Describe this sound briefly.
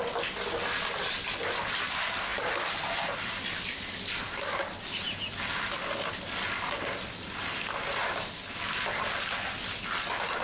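Water splashing and sloshing in irregular bursts over a steady hiss of moving water.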